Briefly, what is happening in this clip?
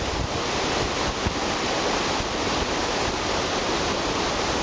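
Rocky upland stream tumbling over small cascades and boulders: a steady rush of water.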